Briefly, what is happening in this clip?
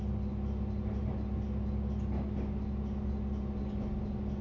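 Steady hum of a diesel railcar's engine heard inside the passenger cabin, with faint clicks and rattles.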